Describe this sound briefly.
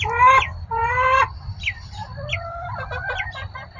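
Young chickens calling.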